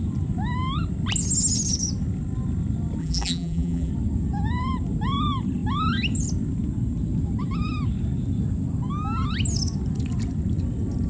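Baby monkey crying: about six short, high-pitched whistling calls that arch or rise in pitch, over a steady low rumbling noise, with a brief loud noisy burst about a second in.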